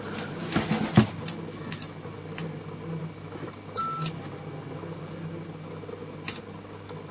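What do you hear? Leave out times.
Steady low electrical hum from a fluorescent lamp's magnetic ballast.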